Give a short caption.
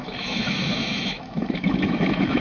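Scuba regulator breathing, heard underwater through a GoPro housing.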